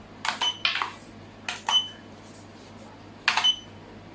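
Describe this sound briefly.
Xiangqi pieces clacked down onto the board and against each other as moves and captures are made: a dozen or so sharp clicks in quick clusters, a few of them with a short ringing tone.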